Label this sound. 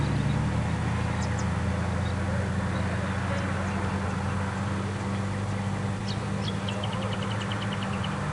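hum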